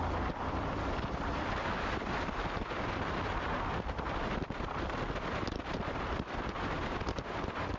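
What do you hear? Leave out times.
Wind buffeting the microphone over the steady low rumble of a vehicle on the move.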